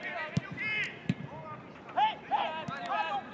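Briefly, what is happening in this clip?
Footballers shouting across the pitch, with a few sharp thuds of the ball being kicked.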